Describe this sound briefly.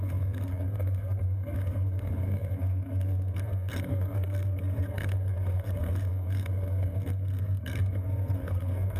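Low rumble of wind buffeting a seat-post-mounted GoPro Hero 2 on a moving bicycle, mixed with road noise, with many small knocks from bumps in the road.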